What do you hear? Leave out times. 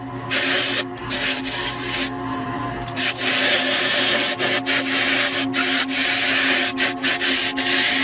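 Turning tool cutting into a spinning cedar blank on a wood lathe: a rough scraping hiss that starts and stops several times as the tool goes on and off the wood, over the steady hum of the lathe motor.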